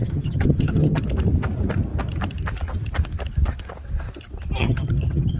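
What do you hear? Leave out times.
Hoofbeats of a young Korean Warmblood foal cantering loose on sand: a quick, irregular run of thuds and scuffs.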